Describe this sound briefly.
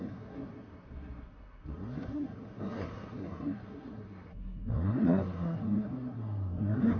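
Mercedes-AMG C43's 3.0-litre V6 revved repeatedly while standing, through the stock exhaust, each blip rising and falling in pitch.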